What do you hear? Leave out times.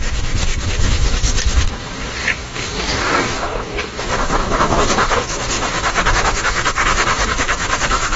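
Pencil writing on a paper pad: continuous scratchy strokes.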